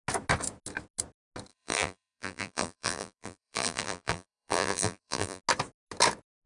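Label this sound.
plastic parts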